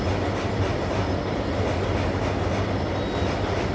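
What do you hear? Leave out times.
Freight train of goods wagons running steadily across a steel truss bridge: a continuous low rumble with a fast clickety-clack of wheels, and a faint thin high whine through much of it.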